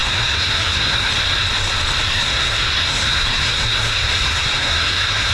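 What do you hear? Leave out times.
Honda XR600 enduro motorcycle's single-cylinder four-stroke engine running steadily under way, with a constant low rumble and no pauses.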